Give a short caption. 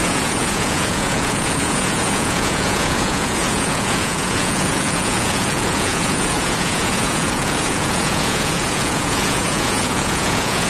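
Honda Bros single-cylinder motorcycle ridden at about 115–120 km/h: a loud, steady rush of wind over the microphone mixed with engine noise, holding even throughout.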